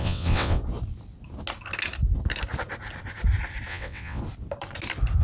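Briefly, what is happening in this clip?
Coloured pencils scratching on paper in short spells as sprinkles are drawn on, with scattered light clicks and knocks of pencils being picked up and set down on a table.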